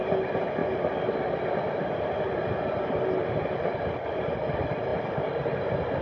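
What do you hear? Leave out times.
Empty container flat wagons of a freight train rolling past on the track.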